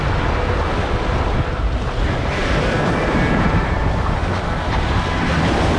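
Sea waves breaking and washing over granite jetty rocks, a steady surf noise, with wind buffeting the microphone.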